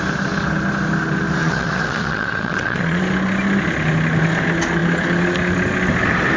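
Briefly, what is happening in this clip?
Off-road 4x4 engine running, its revs rising and falling, with a steady high whine and scattered knocks and clatter as the vehicle works over rough ground.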